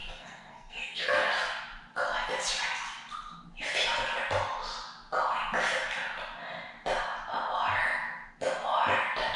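A woman whispering in short phrases with brief pauses between them.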